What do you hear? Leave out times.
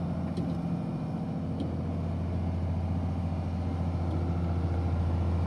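Diesel engine of a 1994 Mack CH613 tandem-axle truck tractor running as the truck drives.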